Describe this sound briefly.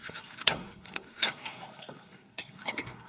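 Metal clinks and knocks of bolts and hand tools as bolts are moved over to a replacement AC compressor and it is bolted into place.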